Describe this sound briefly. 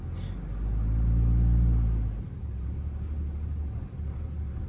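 Pickup truck engine heard from inside the cab, running steadily at low speed.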